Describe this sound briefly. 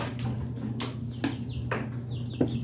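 Young chickens in a wire pen clucking and moving about.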